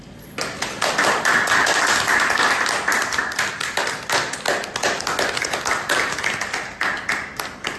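Audience applauding. The applause starts suddenly about half a second in and thins toward the end into more separate claps.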